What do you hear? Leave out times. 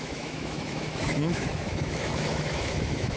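Seashore ambience.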